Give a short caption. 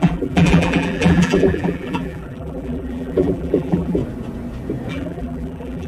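Metal clanks, scrapes and rattles of parts being handled inside a corn stove's sheet-metal housing while a new blower motor is fitted.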